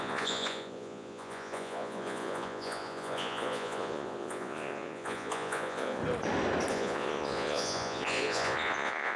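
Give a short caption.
A table tennis ball being struck by rubber-faced rackets and bouncing on the table during rallies: a string of sharp clicks and pings. It plays in a large sports hall with people talking in the background.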